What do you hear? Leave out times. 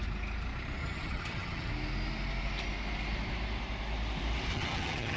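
Road traffic driving over a level crossing.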